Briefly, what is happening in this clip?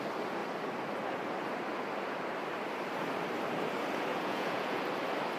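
Ocean surf breaking on the beach: a steady, even rush of waves.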